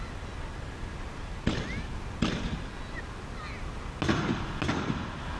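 60-gram Inferno artillery shells going off: four sharp bangs in two pairs, the second pair a little louder, each with a brief echo.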